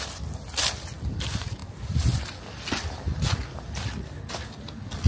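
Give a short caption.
Footsteps crunching through dry fallen leaves on a woodland floor at a steady walking pace.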